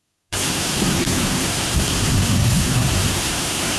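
A steady burst of static-like noise with a low hum under it, cutting in abruptly about half a second in and cutting off abruptly at the end, with two faint clicks in the first half.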